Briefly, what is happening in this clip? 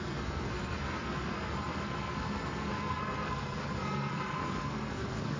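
Steady road noise heard from inside a moving car in a road tunnel.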